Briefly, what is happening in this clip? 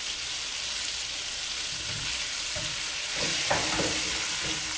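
Sliced sausage sizzling in a cast-iron skillet over a gas burner, a steady frying hiss.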